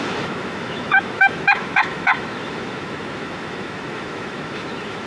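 Wild turkey yelping: a quick series of five short, evenly spaced yelps, about four a second, over a steady background hiss.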